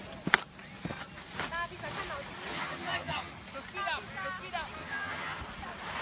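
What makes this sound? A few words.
children's voices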